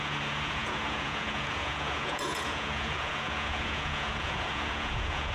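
Steady hissing background noise with a low hum, and one brief metallic clink about two seconds in: a cordless drill being set down on a concrete patio.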